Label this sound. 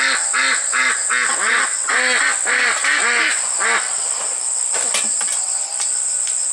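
waterfowl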